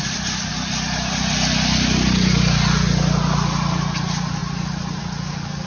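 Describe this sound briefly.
A motor vehicle's engine running as it passes.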